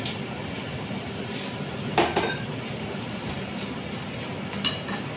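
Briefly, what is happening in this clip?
Onions frying in oil in a nonstick frying pan: a steady sizzle with occasional pops.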